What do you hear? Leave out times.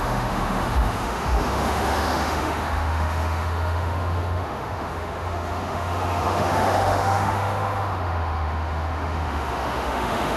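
Road traffic: a steady rumble and tyre hiss of vehicles on a road, swelling and easing as they pass.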